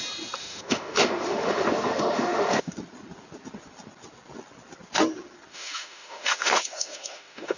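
Small metallic clicks and a brief scrape of hand tools on nuts: locking pliers (vice grips) clamped on the nuts of the power inlet's machine screws while the screws are tightened. The scraping stretch comes about a second in and lasts under two seconds, with a few sharp clicks scattered after it.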